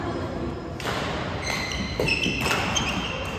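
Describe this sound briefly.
Badminton rally.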